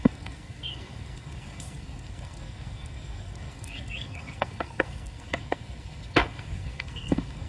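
Scattered sharp knocks, a few single ones and a quick cluster of four or five about four and a half to five and a half seconds in, with short bird chirps in the background.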